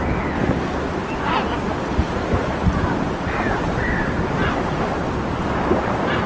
Soundscapes > Nature
lake shore-day 1
Ambient recording in a lake shore. Medium wind. Some seagulls and dogs might be heard.